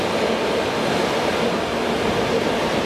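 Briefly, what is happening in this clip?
Container freight train passing at speed behind a Class 66 diesel.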